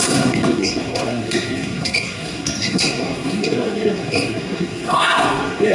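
Badminton racket smashing a shuttlecock about a third of half a second in, followed by a few lighter sharp hits, with players' voices in a large echoing hall, loudest near the end.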